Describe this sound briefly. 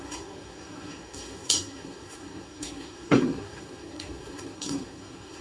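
Metal spoon clinking and scraping against a bowl and plate while eating, in scattered short clicks.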